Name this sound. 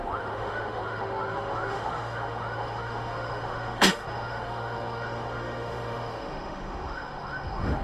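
ambulance siren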